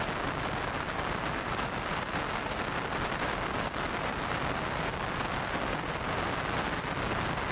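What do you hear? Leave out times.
Heavy monsoon rain falling steadily, an even hiss without a break.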